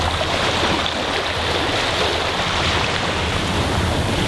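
Small waves washing up onto a sandy beach, a steady wash of surf.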